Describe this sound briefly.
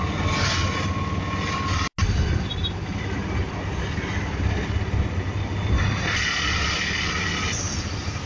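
Auto-rickshaw (tuk-tuk) engine running as it drives along, heard from inside the open cab, with a steady low drone and road noise. The noise swells now and then as other vehicles pass close by.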